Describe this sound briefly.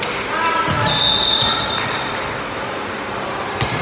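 Indoor volleyball play on a hardwood court.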